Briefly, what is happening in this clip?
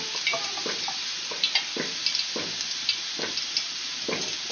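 Chopped garlic and green chillies frying in hot ghee for a tadka. It is a steady sizzle with scattered sharp pops and crackles.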